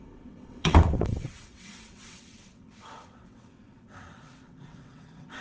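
Handling noise from a handheld camera being carried: rubbing and rustling against the microphone. One loud rub comes about half a second in, followed by several softer swishes and scuffs.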